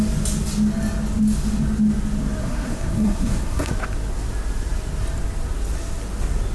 Binga, Zimbabwe - All Souls Mission
…we are at Tusimpe Cathalic Mission in Binga… sounds from a herd of cows wandering through the dry bush… occasional singing and drumming from the church…